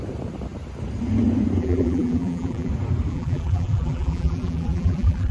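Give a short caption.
Dirt-track race car engines running as a low rumble.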